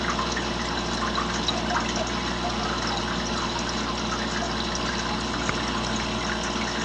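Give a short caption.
Aquarium water circulating: a steady trickle with small bubbling crackles, over a constant low hum of running equipment.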